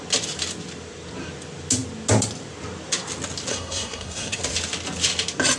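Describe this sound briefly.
Cleaver chopping mud crab on a thick wooden chopping block.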